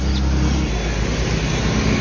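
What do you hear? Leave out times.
A motor scooter passes close by.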